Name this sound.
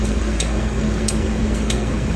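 ticking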